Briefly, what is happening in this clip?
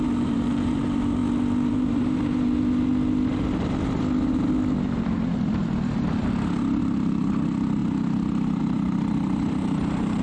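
Briggs & Stratton LO206 single-cylinder four-stroke kart engine running at racing speed, heard onboard.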